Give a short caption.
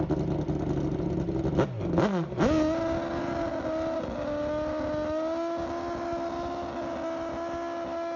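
Inline-four engine of a Suzuki Hayabusa-based Pro Stock drag motorcycle running.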